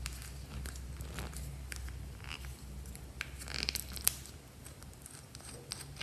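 Plastic cap of a small nail polish bottle being twisted open: scattered faint clicks and crackles of plastic, with a sharp crack about three and a half seconds in as the cap gives.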